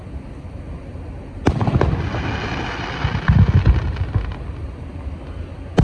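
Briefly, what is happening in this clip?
Fireworks display.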